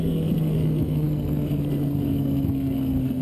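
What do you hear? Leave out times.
Sport bike's inline-four engine running at a steady cruise under wind rush. Its note holds even for most of the stretch.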